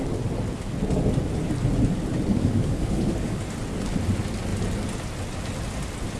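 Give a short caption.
Thunderstorm: heavy rain pouring steadily while thunder rumbles in low, rolling peals that swell and fade several times.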